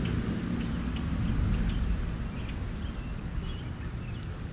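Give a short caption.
Passing traffic on a residential street.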